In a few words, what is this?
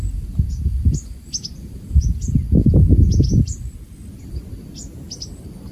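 birds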